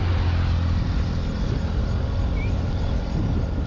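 Highway traffic: a heavy vehicle such as a truck passing, its low engine hum strongest for about the first second, over a steady rush of road noise.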